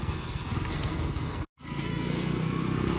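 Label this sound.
motorcycle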